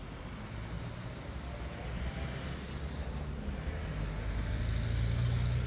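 Low engine rumble with a hiss over it, growing louder toward the end and easing off just before it stops.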